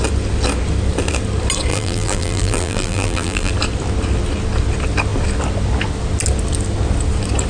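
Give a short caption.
Close-miked eating: crisp crunches of biting into fresh cucumber slices and chewing roasted pasta, scattered sharp bites over a steady low hum.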